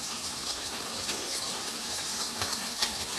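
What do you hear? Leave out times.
Chopped tomatoes sizzling and bubbling in oil in a frying pan as they cook down in their own juice for tomato thokku, with a spatula stirring and scraping, heard as scattered clicks over a steady hiss.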